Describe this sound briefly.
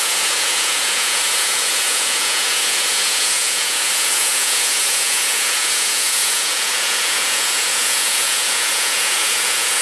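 Steam locomotive venting steam in a steady, loud hiss with no exhaust beat.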